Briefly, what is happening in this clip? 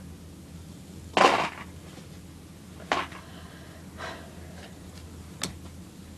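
Hard plastic toy parts handled and set down on a plastic bin lid: scattered clicks and knocks.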